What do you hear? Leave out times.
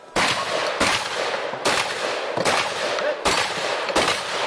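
Rapid strings of gunshots from shotgun, rifle and handgun in a 3-gun stage, with steel targets clanging and ringing after hits. The shots come in quick bursts.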